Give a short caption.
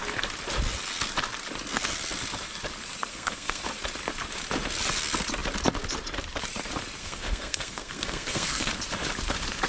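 Nukeproof Mega mountain bike riding fast down a forest trail: tyres crackling over dry leaves, dirt and small stones, with constant rattles and knocks from the bike. Wind buffets the action camera's microphone throughout.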